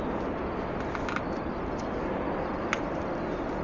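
Steady, even noise of a jet airliner's engines, with two faint clicks, one a little over a second in and one near the end.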